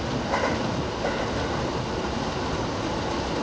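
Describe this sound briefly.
Kintetsu electric express train running on the line, heard from the front of the train: a steady rumble of wheels and track with occasional faint rail clicks.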